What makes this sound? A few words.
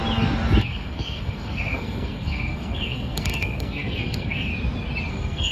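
bird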